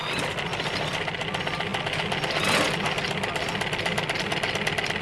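Household sewing machine running steadily, stitching a seam along a shirt's neckline with a rapid, even clatter of needle strokes.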